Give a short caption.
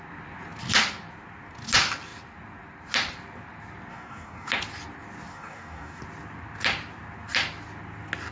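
Kitchen knife cutting through potato onto a plastic cutting board.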